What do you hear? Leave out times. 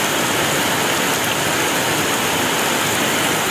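Heavy rain pouring steadily onto a flooded paved yard, a dense even hiss of drops falling into standing water.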